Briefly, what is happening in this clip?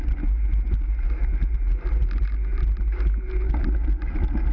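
Steady wind rush on the microphone of a camera mounted on a racing bicycle at speed, with the hum of the bike rolling over smooth concrete.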